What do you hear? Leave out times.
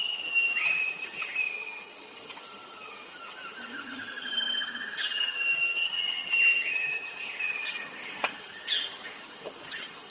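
A steady, high-pitched insect chorus.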